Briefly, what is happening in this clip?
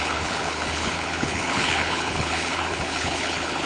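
Large tractor's diesel engine pulling a mounted reversible plough under steady load: a constant drone.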